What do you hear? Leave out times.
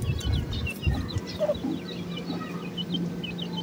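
Grey francolin hen and chicks calling softly: many short, high peeps scattered throughout, faint.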